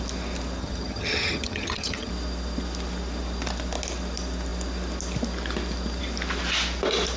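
Light handling clicks, then a plastic squeeze bottle of ketchup squelching and sputtering out sauce in a few short squirts near the end.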